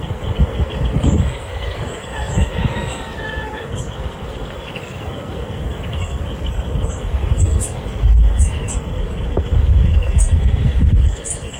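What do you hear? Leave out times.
Birds calling in the distance.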